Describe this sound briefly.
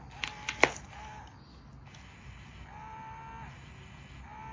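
Electric interactive cat toy's motor whining in repeated bursts as it swings its feather wand.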